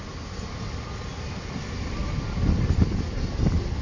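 Mumbai suburban electric multiple-unit train running past on the tracks below: a low rumble that grows louder, with a few heavy knocks from the wheels over the rail joints in the second half.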